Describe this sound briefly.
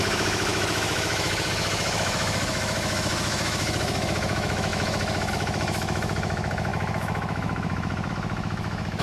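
Engine of a two-wheel walking tractor running steadily as it pulls a digging implement along a potato row.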